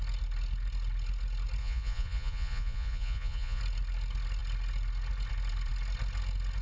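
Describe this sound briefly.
Light aircraft's piston engine idling steadily on the ground, heard close up from a camera mounted on the airframe.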